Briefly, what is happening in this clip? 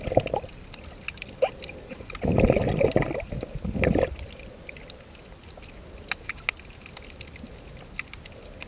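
Underwater sound picked up by a submerged camera over a reef: a faint steady hiss with scattered sharp clicks, and a few short swooshes of stirred water.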